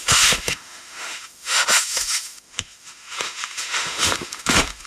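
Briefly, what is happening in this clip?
Light, granular powder snow crunching in irregular bursts as a person moves and works in deep snow.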